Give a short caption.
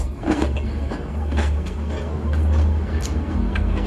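A person chewing a big mouthful of burger, with many small irregular wet clicks and crunches over a steady low hum.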